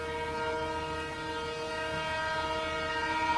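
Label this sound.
train horn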